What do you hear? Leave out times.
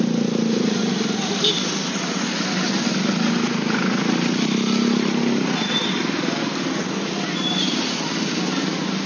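Motorcycle engines idling close by, a steady low running hum that rises and falls a little, with onlookers' voices mixed in.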